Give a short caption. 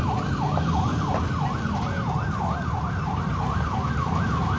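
Emergency vehicle siren in a fast yelp.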